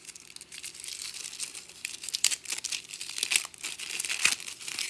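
Trading-card pack wrapper crinkling and tearing as it is opened by hand, a run of crackles loudest in the middle.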